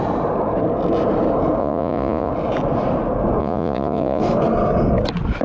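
Skateboard wheels rolling across a hard tennis-court surface, a steady rolling rumble, then two sharp knocks near the end.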